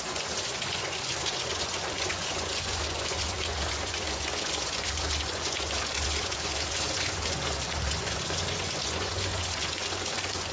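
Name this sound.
rain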